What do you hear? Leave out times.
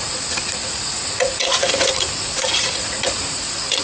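Sausages frying in oil in a pan over a wood campfire: sizzling with scattered sharp pops and crackles.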